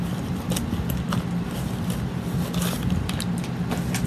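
Clear plastic pattern sleeve and stitching fabric being handled, rustling and crinkling with irregular crackles and clicks, over a steady low hum.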